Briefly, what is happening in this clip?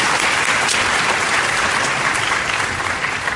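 Audience applauding.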